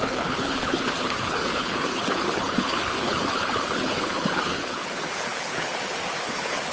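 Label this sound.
stream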